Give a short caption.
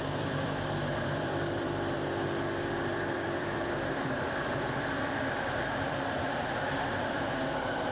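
Bombardier ART Mk II driverless metro train running, heard from on board: a steady hum of several held tones from its linear induction motors over an even rolling rumble.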